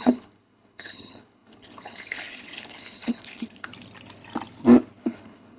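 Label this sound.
pouring water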